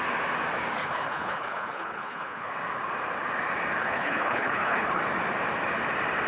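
Airbus A321neo's jet engines running as it rolls down the runway for takeoff: a steady rushing sound that dips slightly about one and a half seconds in and then builds again.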